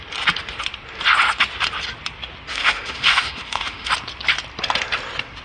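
Quick, irregular footsteps of sneakers on a plastic-tile sports court: light clacks and shoe scuffs as two fighters shuffle and step around each other.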